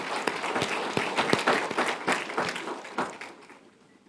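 Scattered clapping from a congregation, thinning out and stopping about three seconds in.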